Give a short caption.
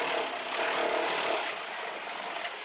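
Car-factory shop-floor din: the continuous mixed noise of assembly-line machinery.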